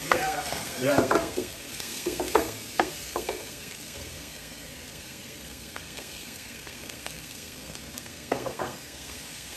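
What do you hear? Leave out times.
Pork belly frying in a wok while a metal spatula stirs it, scraping and clanking against the pan now and then.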